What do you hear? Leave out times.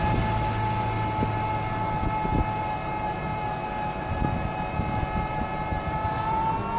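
Motor whine of the vehicle the camera is riding in, with road rumble beneath.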